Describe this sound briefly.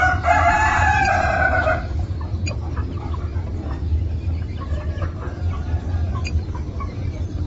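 Bantam rooster crowing.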